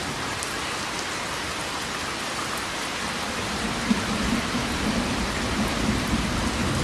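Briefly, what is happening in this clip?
Steady heavy rain falling.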